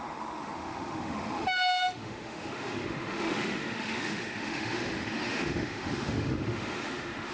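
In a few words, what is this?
freight train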